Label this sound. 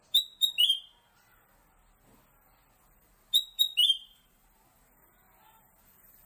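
bulbul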